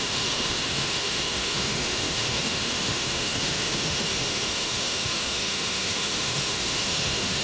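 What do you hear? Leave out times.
Corded electric concrete saw running at full speed with its large circular blade cutting into a concrete slab: a steady, even grinding whine with a strong hiss.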